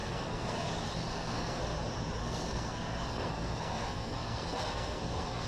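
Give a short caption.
Electric 17.5-turn brushless short-course RC trucks running on a dirt track: a steady mechanical rumble and hiss with a low hum underneath.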